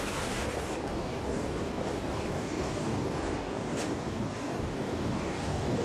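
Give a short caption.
Heavy wind rush buffeting the microphone over road and traffic noise from a moving vehicle, swelling and easing.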